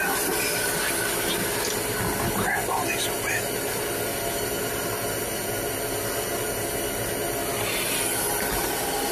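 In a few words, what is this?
whispering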